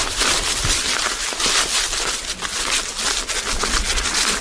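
Irregular crunching and crackling with a steady hiss, the sound of movement over the trail's surface.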